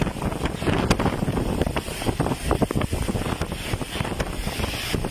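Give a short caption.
Strong storm wind gusting and buffeting the microphone, with heavy rain; the noise rises and falls in rough, uneven gusts.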